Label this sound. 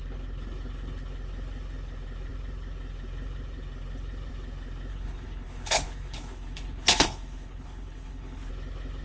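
broom, engine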